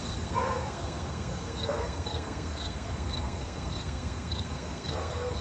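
A dog barking a few times, with a cricket chirping in a steady rhythm about twice a second from about one and a half seconds in, over a steady low rumble.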